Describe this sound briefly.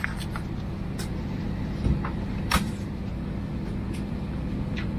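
Steady low hum of an Airbus A321 cabin, with scattered short clicks and rustles of a paper form and a wipe sachet being handled.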